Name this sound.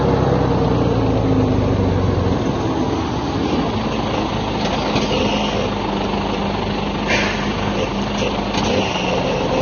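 vehicle engine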